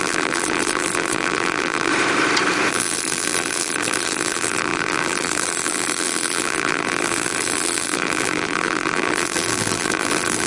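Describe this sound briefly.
Wood lathe motor running steadily while a hand-held turning tool cuts a spinning apple-wood lid, shaping its small handle; the scraping of the tool on the wood comes and goes over the steady motor hum.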